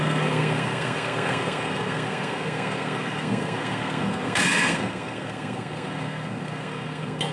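Countertop electric oven running with a steady low hum while a plastic phone charger melts inside. A little past halfway there is one loud, sharp burst lasting under half a second, and a faint click near the end.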